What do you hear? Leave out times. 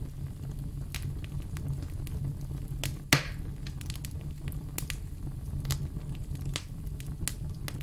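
Campfire of split logs burning: frequent small crackles over a steady low rumble.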